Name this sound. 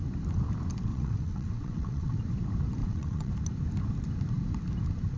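rushing noise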